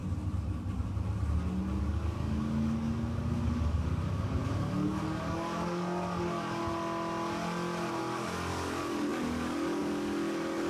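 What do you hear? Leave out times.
Naturally aspirated 572 cubic-inch Chevrolet big-block V8 on an engine dyno making a full-throttle power pull on pump gas, its pitch rising steadily as the revs climb.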